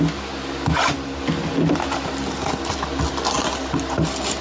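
Trading cards in rigid clear plastic holders being handled and set down on a tabletop: a string of light, irregular clicks and plastic taps, the loudest a little under two seconds in.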